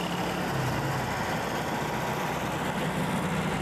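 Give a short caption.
Car engine and road noise heard from inside a moving car: a steady low drone under an even rushing noise.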